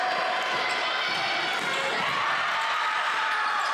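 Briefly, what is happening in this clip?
Live game sound in a gymnasium during a basketball game: a basketball bouncing on the hardwood court amid crowd voices and shouting, with the hall's echo.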